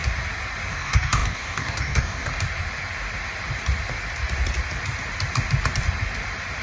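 Typing on a computer keyboard: irregular key clicks in short runs, one louder keystroke near the end, over a steady background hiss.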